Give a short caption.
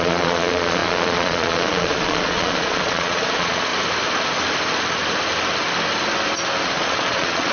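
Tour buses and cars driving past on the road: steady engine and tyre noise.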